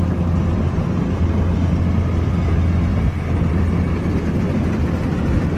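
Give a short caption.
Kubota DC-105X combine harvester's diesel engine running steadily with a low drone.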